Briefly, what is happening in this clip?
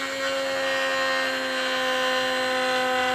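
Handheld electric rotary tool with a thin engraving bit cutting into PVC pipe. Its motor gives a steady whine that dips and shifts in pitch as the bit bites into the plastic and is eased off.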